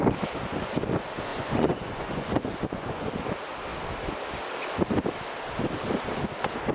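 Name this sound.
wind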